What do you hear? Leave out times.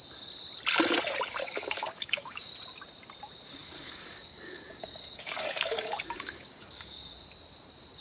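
Water being scooped with a small cup from a shallow pool and poured into a plastic filter bag.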